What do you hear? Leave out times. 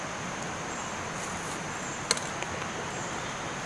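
Tropical forest ambience: a steady, high-pitched insect drone with a faint regular pulse.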